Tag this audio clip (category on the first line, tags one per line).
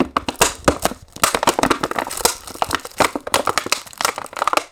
Sound effects > Objects / House appliances
Blue-brand
Blue-Snowball
bottle
crush
foley
plastic
soda